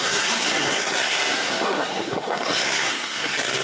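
Rock crawler buggy's engine revving in short surges as it climbs a boulder.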